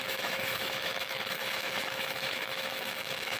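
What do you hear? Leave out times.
Stick welding arc with a coated electrode, crackling and sizzling steadily and without a break as a flat bead is run on steel. A steady faint tone sits under the crackle.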